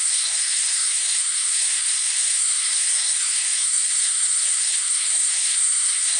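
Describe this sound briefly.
Model diagonal paddle steamer engine running on compressed air: a loud, steady hiss of air rushing through it while it runs far too fast, the air supply giving no real control of its speed.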